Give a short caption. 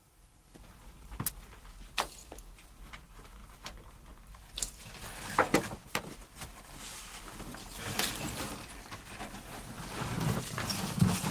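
Wooden pole door being handled and fitted into a stone wall.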